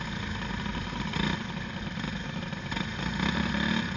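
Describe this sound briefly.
Racing go-kart engine heard from onboard the kart, running hard under racing throttle.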